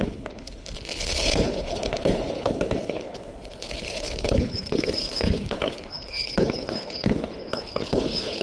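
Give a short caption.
Fireworks going off in quick succession: repeated launch thumps and bangs with crackling, several overlapping.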